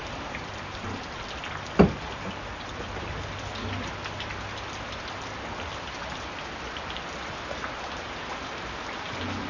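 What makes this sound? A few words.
rain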